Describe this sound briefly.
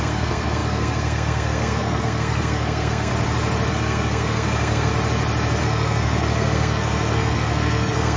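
Hydraulic power unit of a mobile car-shell baler running steadily under load, with a high whine over the drone.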